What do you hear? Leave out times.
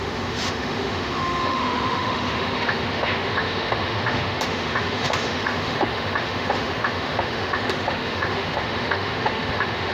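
Truck diesel engine idling in the cab.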